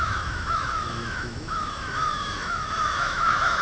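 A faint, continuous chorus of many crows cawing, their short calls overlapping and repeating several times a second.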